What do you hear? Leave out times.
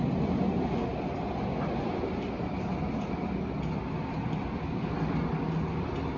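CAF-built MTR Tung Chung line train running, heard from inside the passenger car.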